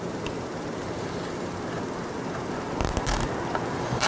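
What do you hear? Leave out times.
Small plastic zip ties being threaded through mesh and pulled snug by hand: faint scattered clicks and short rasps over a low steady hiss.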